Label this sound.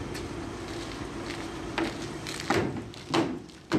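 motor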